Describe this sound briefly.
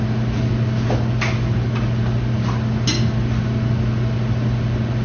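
Cookware being handled: a few scattered clinks and knocks as a lidded pan and a flat griddle are shifted between a glass cooktop and the counter.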